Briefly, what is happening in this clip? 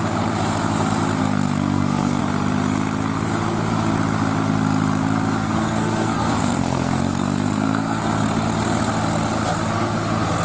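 Several diesel tractor engines working hard together, the nearest a Swaraj 855 FE, as they strain to pull a tractor bogged in deep mud. The engine notes repeatedly dip and recover under the load.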